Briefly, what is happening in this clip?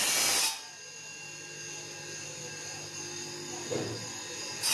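Motor-driven 150 mm stone-cutting disc sawing through a fossilized giant clam shell block: a steady grinding whine over the motor's hum.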